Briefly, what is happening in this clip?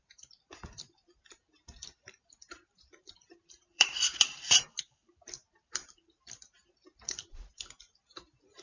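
Close-up chewing of pizza: a scatter of small wet mouth clicks and smacks.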